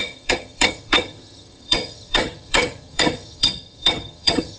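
A wrench tapping the pad retaining pin into a BMW F850GS rear brake caliper: about eleven sharp metallic taps, four quick ones, a short pause, then seven more at an even pace of about two a second.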